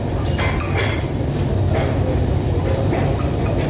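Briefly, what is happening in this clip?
Spoons and bowls clinking in short, scattered clicks as diners eat noodle soup, over a steady low hum of room noise.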